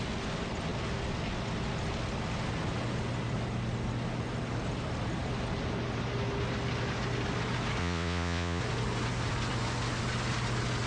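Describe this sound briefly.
John Deere combine harvesting corn: its engine and threshing machinery run steadily under a dense noise.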